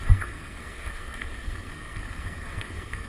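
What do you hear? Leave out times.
Ventana Conquistador de Montanas 29er tandem mountain bike rolling fast down a dirt trail: a steady rumble of wind on the bike-mounted camera's microphone with light rattling clicks from the bike.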